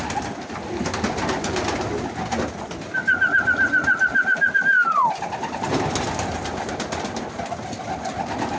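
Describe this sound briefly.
Pigeons in a loft cooing and feeding at grain troughs, with wing flaps and pecking clicks.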